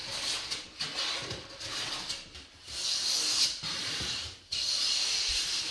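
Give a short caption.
Metal hand plane taking shavings off a rough white oak board.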